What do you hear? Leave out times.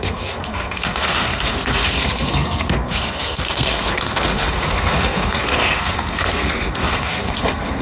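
Slices of gym chalk squeezed and broken apart by hand: continuous soft, powdery crunching and crumbling.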